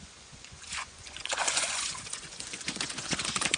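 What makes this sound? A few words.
fish splashing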